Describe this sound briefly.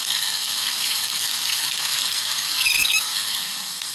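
Steady rush of wind and tyre noise from a bicycle going fast downhill, with bicycle brakes squealing.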